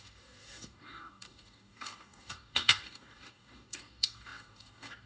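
A metal fork and spoon clinking and scraping against a stainless-steel bowl while mixing papaya salad: a few scattered light clinks, the loudest about three seconds in.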